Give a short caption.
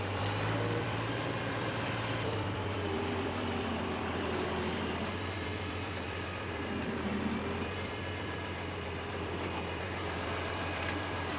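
International Harvester 856 tractor engine running steadily as the tractor is driven along a dirt lane, with a strong low engine note throughout.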